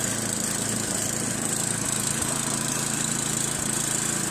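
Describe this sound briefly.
Craftsman 928 snowblower's 9-horsepower engine running steadily at an even pitch as the machine is moved along.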